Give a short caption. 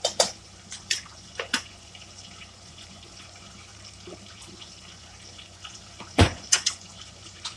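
Chicken pieces with ginger and garlic cooking in a stainless steel pot on a gas burner, sizzling steadily.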